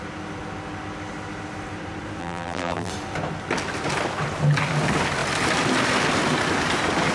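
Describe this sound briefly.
Excavator engine running steadily as it demolishes a brick tenement.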